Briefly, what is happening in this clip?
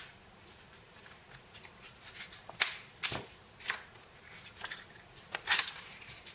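Black Bakelite telephone cap rubbed in short strokes against a coarse abrasive block, a scraping sound with stretches of steady rubbing.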